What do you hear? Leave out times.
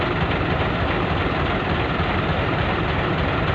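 Truck engine running steadily with road noise, a low, even rumble.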